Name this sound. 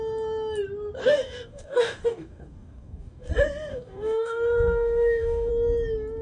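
person crying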